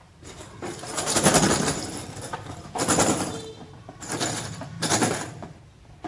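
Rubbery rubbing and squeaking as a water-filled rubber balloon is handled in the hand. It comes in four short scratchy bursts, a second or so apart.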